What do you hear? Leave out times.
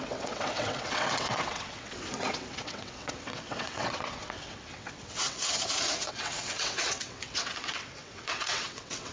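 Small kitchen knife working through fresh apples: repeated crisp scraping and slicing as the apples are peeled, cored and cut, with a few soft thumps.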